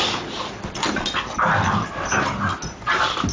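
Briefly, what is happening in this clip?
Two dogs, a beagle mix and a pit bull, play-mouthing and licking at each other's faces: a continuous run of short, irregular breathy snuffles and mouth noises.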